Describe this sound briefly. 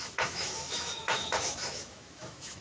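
Chalk writing on a chalkboard: faint scratching broken by about half a dozen sharp, irregular taps as each stroke of a letter is drawn.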